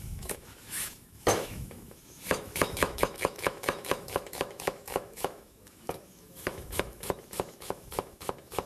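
Chef's knife mincing an onion on a plastic cutting board: a couple of heavier knocks, then a quick, even run of blade strikes on the board, about four or five a second, with a short pause near the middle.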